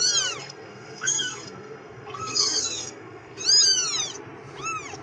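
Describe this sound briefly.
Young kittens mewing.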